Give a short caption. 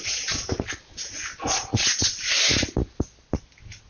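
Handling noise: irregular rustling and scraping.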